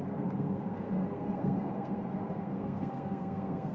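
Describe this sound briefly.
Steady running noise inside a Tohoku Shinkansen car: an even rumble with a faint whine over it.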